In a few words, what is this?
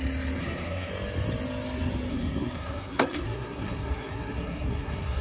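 vehicle engine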